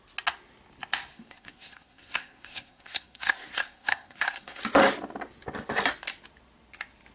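Irregular light clicks and ticks of a small precision screwdriver working the screws of a plastic smart-switch housing while the housing is handled, loudest a little past the middle.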